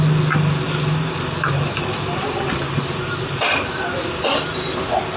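Insect chirping in a steady high pulse, about four chirps a second. A low hum fades out in the first two seconds, and two sharp clicks come in the second half.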